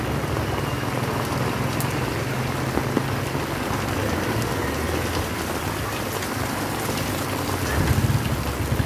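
Heavy rain falling on a street and pavement, a dense steady hiss of drops. A low rumble from passing traffic sits underneath, strongest at the start and swelling again near the end.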